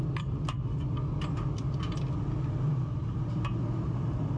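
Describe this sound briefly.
Big-block V8 of a dirt modified race car idling steadily, heard from inside the open cockpit.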